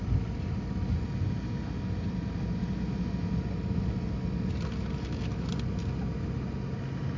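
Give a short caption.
Car engine and road noise heard inside the cabin while driving, steady throughout.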